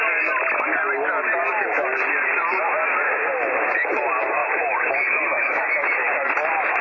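Amateur radio pile-up heard through a single-sideband shortwave receiver: many stations calling at once over each other, a continuous jumble of overlapping voices squeezed into the narrow, tinny receiver passband. They are answering a DXpedition station's call for a partial callsign.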